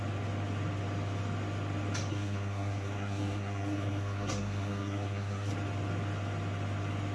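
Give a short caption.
Steady low mechanical hum, like a running fan or ventilation unit, with a handful of faint ticks scattered through it.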